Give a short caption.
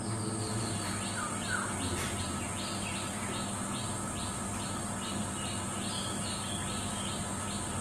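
Background birdsong.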